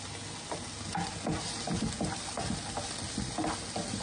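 Chopped vegetables sizzling as they shallow-fry in oil in a frying pan, with a steady hiss, while a wooden spatula scrapes and knocks against the pan as they are stirred. The sharpest knock comes about a second in.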